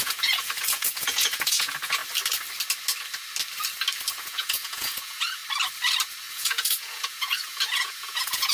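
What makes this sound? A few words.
handling noise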